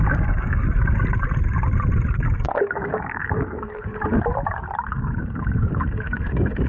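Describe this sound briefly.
Bladed jigs (chatterbaits) retrieved underwater, their blades vibrating in a fast low buzz, heard through the water.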